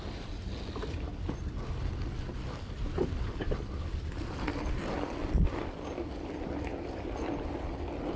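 Bicycle riding along: steady tyre-rolling and wind noise on the microphone, with a few knocks and rattles. The loudest knock is a low thump about five seconds in.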